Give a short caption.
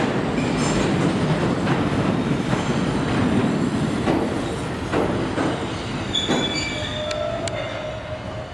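New York City Subway R160 train running along the track in an underground station: a loud, steady rumble and clatter of steel wheels on rail.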